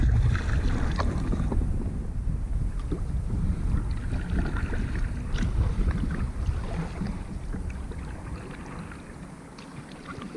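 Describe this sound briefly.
Water sloshing and splashing around a kayak on a river, with wind rumbling on the microphone.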